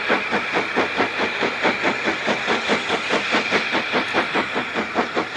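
Steam locomotive working hard: rapid, even exhaust beats, about five a second, over a steady hiss.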